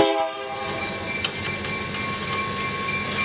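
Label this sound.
diesel locomotive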